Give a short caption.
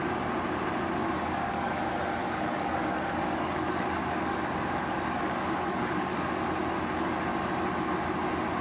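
Interior sound of a Mitsubishi Fuso 2PG-MP38FK city bus: the diesel engine runs steadily.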